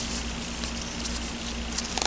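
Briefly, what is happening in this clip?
Small scissors snipping through paper-backed wool felt: faint, scattered snips and soft paper rustles as the piece is turned.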